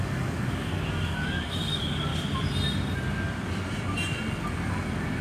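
Steady low mechanical rumble, with short high-pitched chirps scattered through it.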